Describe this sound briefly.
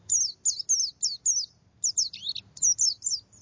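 Male white-eye (pleci buxtoni, the Javan oriental white-eye) calling in quick runs of high, thin, down-slurred chirps.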